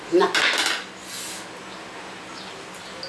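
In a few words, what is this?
cutlery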